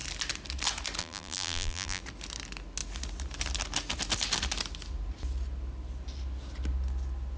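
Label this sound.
plastic wrap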